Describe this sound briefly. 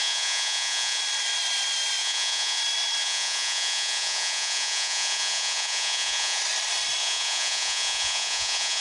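Cordless drill spinning a wire cup brush against a rusty steel truck frame, a steady high whine with scratching as it scrubs off surface rust and peeling paint.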